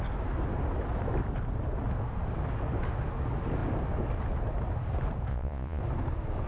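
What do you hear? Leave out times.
Steady, loud rumble of traffic on the bridge roadway alongside, mixed with wind on the microphone.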